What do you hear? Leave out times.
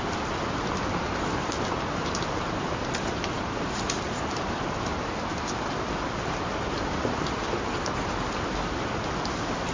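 A steady rain-like hiss, with a few short light clicks and crinkles scattered through it from cardboard and paper packaging being handled.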